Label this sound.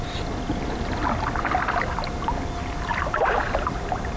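kayak paddle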